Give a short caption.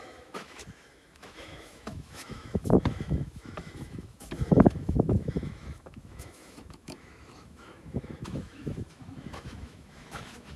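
Footsteps and knocks of a person climbing wooden ladders and rock steps.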